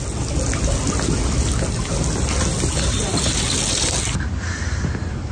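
Water running and trickling in a roadside gutter, a steady hiss that drops abruptly about four seconds in.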